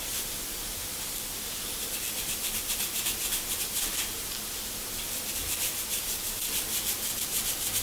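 Fine-toothed plastic comb scratching across a dry, dandruff-flaked scalp in quick repeated short strokes, lifting the flakes. The strokes come thickest in the second half.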